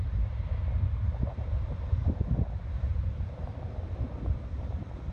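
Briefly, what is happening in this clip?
Wide-body jet airliner's engines rumbling as the aircraft moves away, fading steadily.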